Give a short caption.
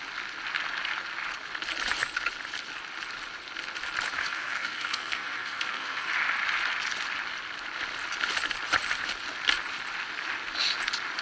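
Electric mountain bike riding fast over a dirt forest trail: tyres rolling and crunching on the ground, with the bike rattling and a few sharp knocks over bumps.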